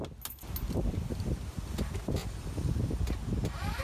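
Keys jangling and clicking at a scooter's ignition as the key is put in and turned, with scattered rattles and rumbling handling noise; the scooter does not start.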